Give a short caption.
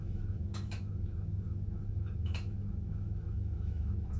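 Metal spoon clinking and scraping against a bowl of cereal and milk while eating.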